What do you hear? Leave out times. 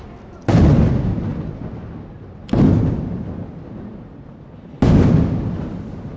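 Aerial firework shells bursting overhead.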